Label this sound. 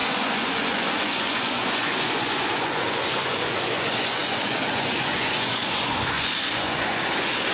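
steam locomotive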